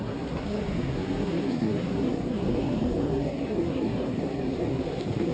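Steady low rumble of ocean surf breaking on the beach, mixed with wind on the microphone, with a few faint ticks near the end.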